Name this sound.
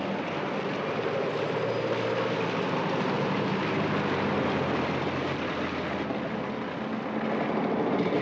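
vehicle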